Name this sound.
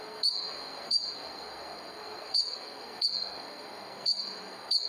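ground squirrel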